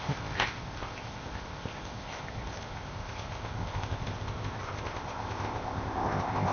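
Water from a garden hose running into the rubber bladder of a water expansion tank as it fills, a steady rushing hiss that slowly grows louder. A sharp click about half a second in.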